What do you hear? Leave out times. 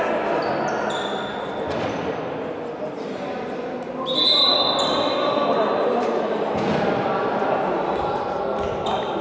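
Handball match sounds echoing in a large sports hall: a handball bouncing on the wooden court.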